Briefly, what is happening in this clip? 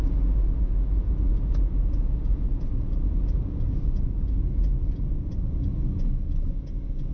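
Car driving, heard from inside the cabin: steady low road and tyre rumble with the engine underneath.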